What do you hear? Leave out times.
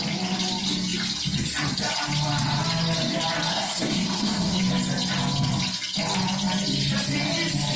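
Steady sizzling of oil and food frying in a wok on a lit gas burner.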